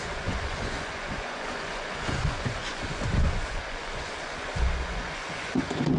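Steady rushing of a nearby creek behind a series of low thumps and shuffles as a person shifts about on a mattress in a truck-bed camper shell, the loudest knock about six seconds in. The sound cuts out briefly near the end.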